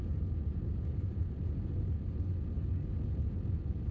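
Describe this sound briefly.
Steady low cabin rumble of a jet airliner in flight: engine and airflow noise heard from inside the cabin at a window seat, with a faint steady high whine above it.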